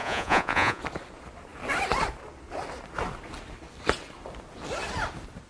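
Zipper of a plastic body bag being pulled closed in several short, faint strokes, with a sharp click about three and a half seconds in.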